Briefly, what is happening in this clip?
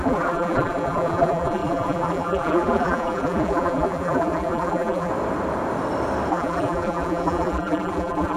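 Steady machine-shop din from lathes and other machine tools running, with a constant hum and a low drone that comes and goes.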